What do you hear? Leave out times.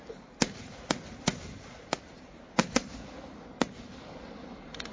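Kerala temple-festival fireworks (vedikettu) going off: about seventeen sharp bangs at irregular intervals, some in quick pairs and clusters, over a steady low rumble.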